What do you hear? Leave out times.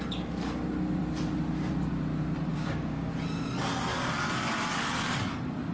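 A steady low motor hum with scattered light clicks and knocks.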